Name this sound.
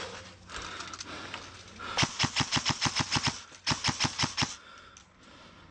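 airsoft gun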